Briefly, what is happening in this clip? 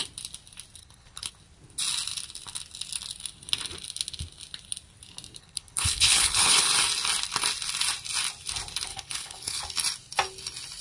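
Miniature wooden spatula scraping and stirring food in a tiny stainless-steel pot.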